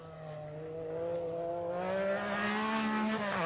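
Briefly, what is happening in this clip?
MG Metro 6R4 rally car's three-litre V6 engine at full throttle on a gravel stage.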